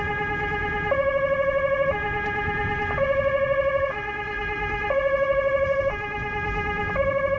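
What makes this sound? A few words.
siren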